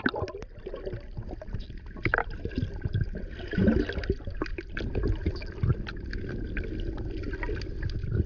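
Muffled water sound picked up by a camera held underwater: a low rumble of moving water with scattered irregular clicks and gurgles.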